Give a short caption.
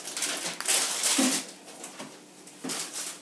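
Small scissors snipping and fiddling at a small plastic toy figure: scattered soft clicks and rustles at an uneven pace.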